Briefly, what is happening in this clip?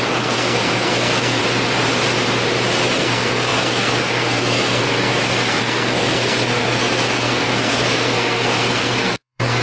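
Kayak ergometer's flywheel whirring steadily under continuous paddling, the whoosh swelling in a regular rhythm with each paddle stroke over a low steady hum.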